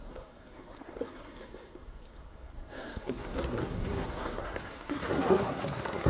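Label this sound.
kayak paddle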